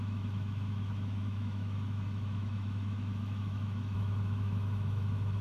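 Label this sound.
lathe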